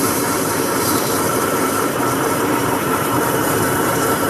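Metal lathe turning slowly while a parting-off tool cuts a groove into a spinning metal bar: a steady machining noise, with the tool cutting cleanly and without much vibration or chatter.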